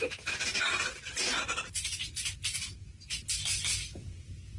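Quick scratchy rubbing strokes of a deodorant stick being applied to skin, faint, a few strokes a second.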